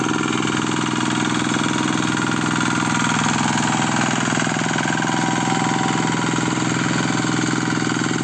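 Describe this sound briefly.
Two-wheel hand tractor's single-cylinder diesel engine running steadily at constant speed while pulling a harrow through flooded paddy mud.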